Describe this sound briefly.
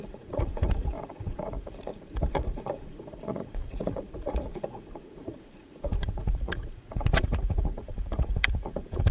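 Kayak paddle blades splashing in and out of the water with each stroke, and water washing along the hull.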